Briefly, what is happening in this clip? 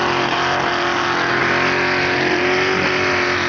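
Engine of a 4x4 mud-bog truck revving hard through the mud pit, its pitch climbing and holding high.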